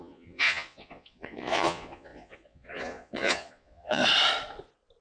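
Rummaging: several short scrapes and clatters of objects being moved about in search of a set of drill bits, the loudest and longest about three and a half seconds in.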